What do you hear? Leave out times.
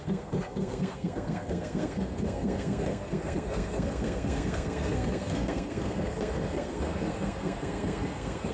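C11-class steam tank locomotive C11 325 pulling its train past.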